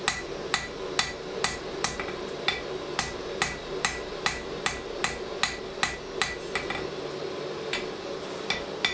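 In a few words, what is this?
hammer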